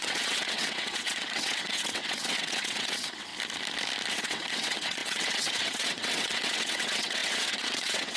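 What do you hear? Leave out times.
Steady dense crackling and rattling picked up by a bicycle-mounted camera's microphone while the road bike rolls along asphalt.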